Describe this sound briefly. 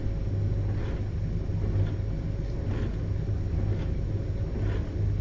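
A dishwasher running.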